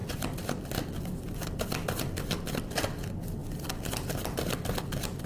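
A deck of tarot cards being shuffled by hand: a dense, irregular run of light clicks and flicks of card edges.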